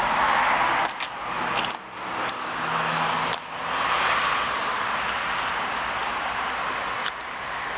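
Steady rush of road traffic, broken by a few clicks and short sudden drops in level in the first four seconds.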